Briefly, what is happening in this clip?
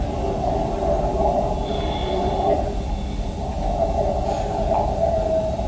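Steady underwater noise from dive footage played over loudspeakers.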